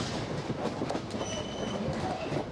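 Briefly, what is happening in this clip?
Vintage railroad passenger coach riding over the track behind a steam locomotive, heard aboard: a steady loud rattle and clatter of wheels and car body, with short high squeaks now and then.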